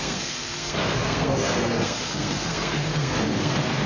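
Steady, loud hiss of a noisy audio recording, with faint indistinct voice-like sounds beneath it.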